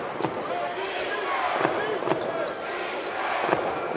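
A basketball bounced a handful of times on a hardwood court, uneven single dribbles rather than a steady rhythm. Sneakers squeak in short rising-and-falling chirps over a steady arena crowd murmur.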